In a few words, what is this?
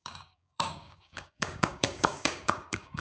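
rolling pin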